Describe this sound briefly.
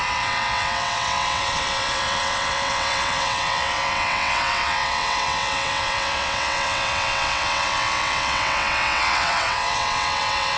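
Electric pet hair clipper switched on and running steadily with a high whine, its pitch sagging briefly a few times.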